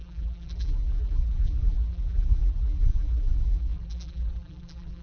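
A handful of scattered clicks from a computer keyboard and mouse as text is deleted and selected, some coming in quick pairs, over a steady low electrical hum.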